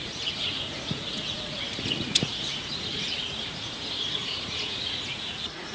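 Night-time chorus of insects chirping continuously in many overlapping high calls, with one sharp click about two and a half seconds in; the chorus cuts off shortly before the end.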